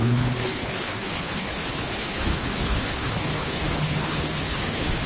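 Steady static hiss from a ghost-hunting spirit box (Wonderbox) played through a small portable speaker. A low hum dies away about half a second in.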